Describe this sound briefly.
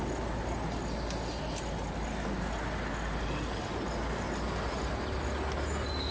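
Steady outdoor rumble and hiss, with a few sharp snips of scissors cutting okra pods off the plant.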